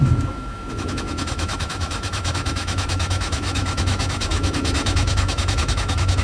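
Marker tip rubbing on paper in quick back-and-forth shading strokes, about ten a second, starting about half a second in and stopping about a second before the end. It is the sound of laying in and blending red marker colour.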